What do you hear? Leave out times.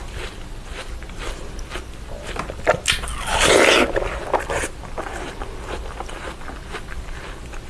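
Biting into watermelon and chewing close to the microphone.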